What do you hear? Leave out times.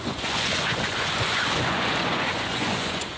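Nylon tent fabric and a backpack rustling and crinkling in irregular swells as a person pushes through the door flap and crawls into a small dome tent.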